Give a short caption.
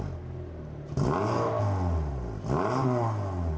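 Honda City Hatchback with a Max Racing aftermarket exhaust and intake, revved while standing still: a steady idle.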